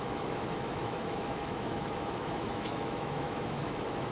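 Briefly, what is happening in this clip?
1956 Warner & Swasey 3A saddle-type turret lathe running with a steady mechanical hum.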